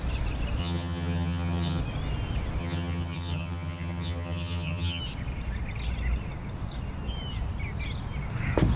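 Outdoor ambience: many small birds chirping and trilling over a steady low rumble. Louder knocks and rustling begin near the end.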